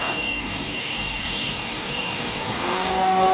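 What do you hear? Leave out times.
Steady whirring machine noise from a running spray dryer and a hand-held immersion blender churning honey liquid in a bowl.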